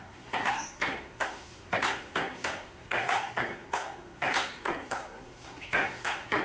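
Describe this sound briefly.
Table tennis rally.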